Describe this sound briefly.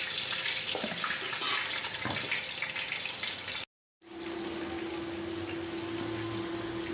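Chicken kofta deep-frying in hot oil in an aluminium pot: a steady sizzle.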